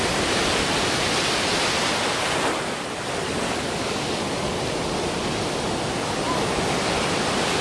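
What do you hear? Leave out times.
Big ocean surf breaking and foaming in the shallows: a loud, continuous rushing hiss that swells and eases slowly as the waves come through.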